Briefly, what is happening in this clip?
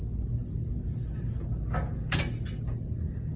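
Steady low hum of a utility room.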